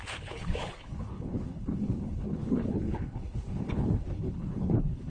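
Wind buffeting the microphone in a low, uneven rumble, with a short burst of noise just after the start and scattered light knocks and clicks of fishing gear being handled.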